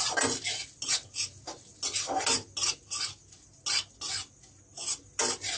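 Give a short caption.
Metal spatula scraping and clinking against a metal kadai while stirring crushed peanuts in hot ghee. A few scattered knocks come first.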